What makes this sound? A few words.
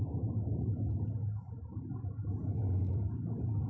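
car road noise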